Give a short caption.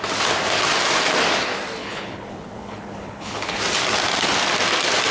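McDonald's paper takeout bag rustling and crinkling in three long bouts as hands open it, rummage inside and pull out a cardboard burger box.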